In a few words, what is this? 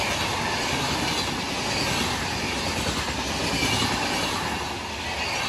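passenger train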